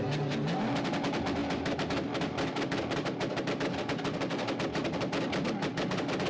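A race car engine held on its rev limiter, the exhaust crackling in a rapid, unbroken run of loud pops that starts and stops abruptly.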